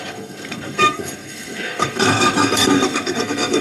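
AGA cooker's simmering plate being shifted and turned by hand in its seat on the cooker top. Metal scrapes and clinks against metal, busiest from about two to three seconds in, as the plate is seated to check that it sits flush.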